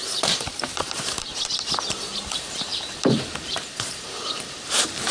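Wooden poles on a loaded cart knocking and clicking as they are handled. There is a run of small sharp clicks, with louder knocks about half a second in, a little after three seconds and near the end.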